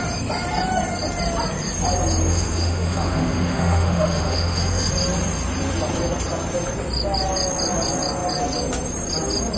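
Insects calling in garden vegetation: a steady high-pitched trill with a pulsing chirp at about five pulses a second that comes and goes in runs, over a low rumble.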